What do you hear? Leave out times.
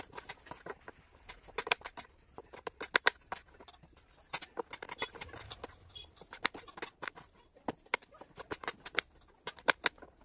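Kitchen knife cutting red onion on a plastic cutting board.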